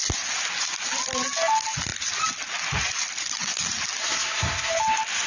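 Clear plastic wrapping crinkling and crackling as it is pulled and peeled off a small box by hand, with many small clicks throughout.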